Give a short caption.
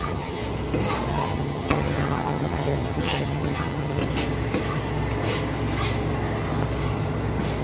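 Spatula stirring and scraping roasted gram flour in ghee around a metal kadhai, with repeated irregular scrapes and clinks against the pan. The flour is kept moving after the flame is off so it does not burn on the hot pan bottom.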